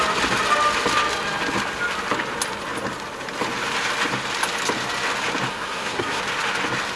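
Rain falling on a moving car, heard from inside the cabin: a steady hiss of rain and wet-road tyre noise with scattered ticks of drops hitting the glass.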